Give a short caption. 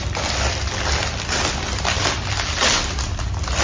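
Clear plastic packaging crinkling and rustling as it is handled and opened.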